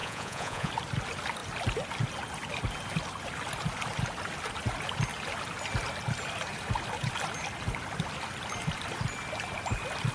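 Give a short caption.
Water lapping and gurgling in a steady wash.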